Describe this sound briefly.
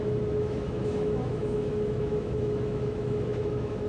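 Kawasaki C751B metro train heard from inside the carriage, running between stations: an even rumble of wheels on track with a steady whine that holds one pitch.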